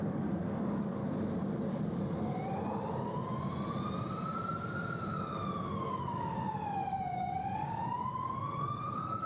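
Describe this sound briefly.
Tatra tram rumbling along the rails through a tunnel.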